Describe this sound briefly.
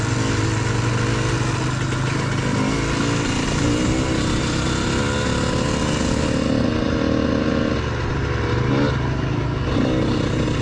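Dirt bike engines running on the move, the engine note rising and falling repeatedly with the throttle, over a steady rush of wind and gravel-tyre noise.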